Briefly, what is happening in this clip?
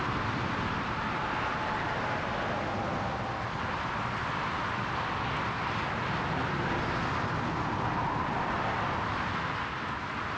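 Airbus A330-200 jet engines heard as a steady rushing noise, with no breaks, from the landing roll through taxiing.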